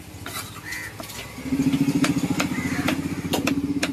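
A knife chopping tuna flesh on a wooden chopping block, sharp knocks about twice a second. From about one and a half seconds in, a loud engine runs close by, steady in pitch, and is louder than the chopping.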